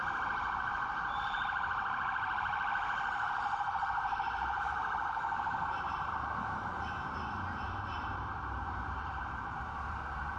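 Emergency-vehicle siren sounding continuously in a fast, rapidly pulsing warble, with a low traffic rumble beneath.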